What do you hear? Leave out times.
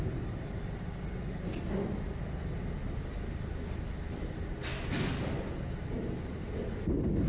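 Steady industrial machinery noise with a thin, high whine running through it, broken by four or five sharp metallic knocks.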